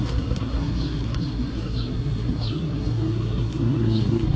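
A motor vehicle engine running with a steady low drone that grows a little louder near the end, with short high bird chirps about once a second over it.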